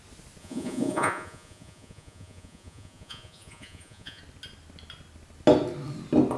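A drink poured from a glass bottle into a small glass: light clinks and trickling, then two sharp knocks near the end as the bottle is set down on the wooden table.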